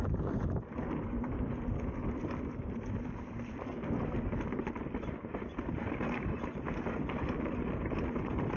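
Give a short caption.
Mountain bike, ridden without a chain, descending rough rocky singletrack: tyres rumbling and the bike rattling with many sharp knocks.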